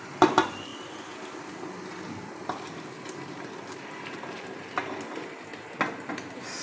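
Aluminium pot knocking against the rim of a pressure cooker as thick cooked dal is tipped into it: two sharp knocks about half a second in, then a few lighter clinks, over a steady background hiss.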